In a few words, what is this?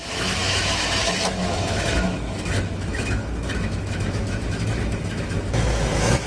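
car engine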